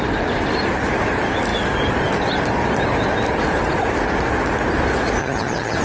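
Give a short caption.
Steady low outdoor background noise with a few faint, short, high bird chirps and small clicks scattered through it.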